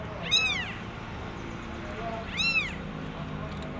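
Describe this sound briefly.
Newborn kittens mewing.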